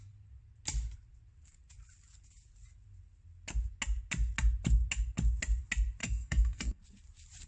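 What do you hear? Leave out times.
Knocking of wood on wood as an upright pole is worked into place in a pole-shelter wall: a few single knocks.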